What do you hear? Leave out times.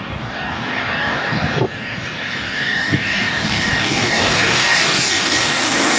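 Airbus A320 jet airliners on final approach passing low overhead, one after another.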